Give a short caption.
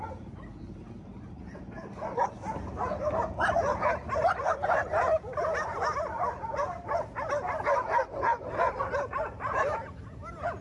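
A pack of street dogs barking and yelping in a territorial stand-off between two groups.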